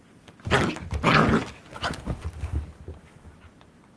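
A puppy and a bigger long-haired dog playing, with a burst of loud barks and growls starting under a second in and dying away by about three seconds.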